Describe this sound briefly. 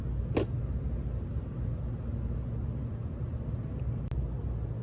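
Steady low rumble of a Kyushu Shinkansen 800 series train running, heard inside the passenger cabin.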